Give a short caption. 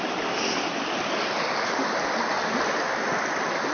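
The Kilchis River running over a shallow riffle: a steady, even rush of water.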